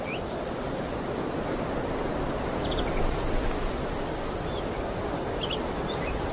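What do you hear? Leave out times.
Steady wind across an open field of barley, rising in gusts a few times, with small birds chirping in short rapid trills now and then.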